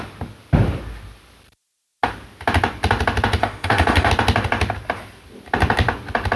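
Repeated presses of a 2U Backspace key on a mechanical keyboard with KTT Kang White V3 linear switches, testing its stabilizer for rattle: two single clacks first, then after a short pause a fast run of rapid clacks. The stabilizer is judged fine.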